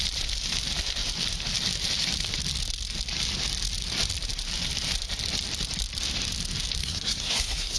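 Skis sliding and scraping over groomed snow in a continuous crackling hiss, with wind rumbling on the microphone underneath.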